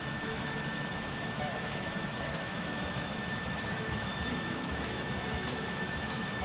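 Small mountain stream rushing over a rocky cascade, a steady rushing noise, with faint regular high ticks about twice a second.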